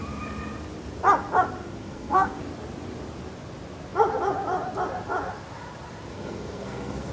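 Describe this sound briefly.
Young Indian puppy yelping in short high yaps.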